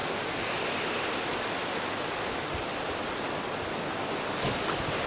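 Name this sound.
ocean waves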